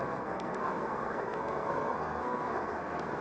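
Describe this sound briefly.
1969 Polaris Mustang snowmobile's JLO 372 two-stroke engine running under way, its pitch wavering a little with the throttle.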